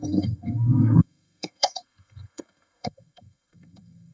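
A brief spoken phrase, then a handful of separate sharp computer keyboard key clicks as text is typed.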